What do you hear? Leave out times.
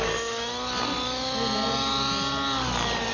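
Radio-controlled 3D helicopter flying aerobatics: a steady rotor and motor tone whose pitch and loudness swell and dip again and again as the manoeuvres load the blades.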